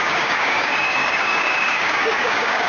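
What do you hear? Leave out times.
A large theatre audience applauding steadily throughout, with scattered cheers and whoops rising above the clapping.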